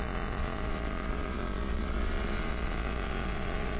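Electric bench buffer running with a steady hum, its spinning buffing wheel pressed against a steel club hammer head during the final mirror-polishing stage.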